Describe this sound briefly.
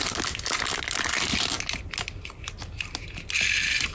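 A small toy car's cardboard box opened and its plastic bag crinkled by hand, with scattered light clicks of the toy being handled.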